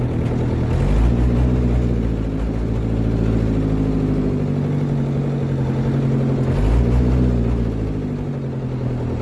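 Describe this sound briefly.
A 4x4 vehicle's engine running while driving, heard from onboard.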